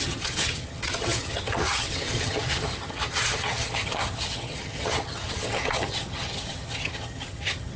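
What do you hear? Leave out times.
Loose sheets of paper and cardstock rustling as a stack of journal pages is shuffled, flipped through and rearranged by hand, with many short, irregular crinkles.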